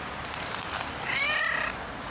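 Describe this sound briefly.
A tabby-and-white stray cat meowing again and again, about five meows.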